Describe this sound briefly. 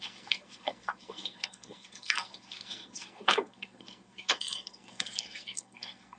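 Close-up chewing and mouth sounds of a person eating a pulled pork sandwich: many short, wet clicks and smacks.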